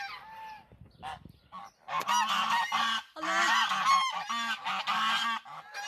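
A flock of domestic geese honking, several birds calling over one another. A few scattered calls at first, then loud, dense honking from about two seconds in.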